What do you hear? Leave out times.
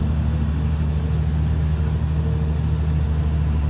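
Diesel engine of an XCMG XE215C crawler excavator running under load as the machine climbs onto a lowbed trailer.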